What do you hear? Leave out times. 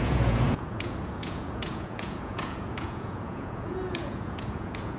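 A small car drives past close by.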